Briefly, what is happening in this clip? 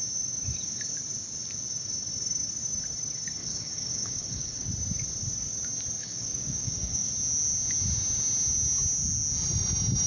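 A steady, high-pitched insect chorus from the mangroves.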